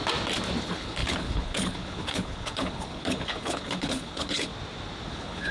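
Repeated sharp knocks of a tool striking something hard, irregular, about two to three a second, over a steady thin high-pitched tone.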